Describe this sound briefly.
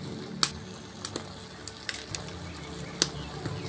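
Cabbage stir-fry sizzling in a large aluminium wok over a wood fire, with scattered sharp pops and crackles.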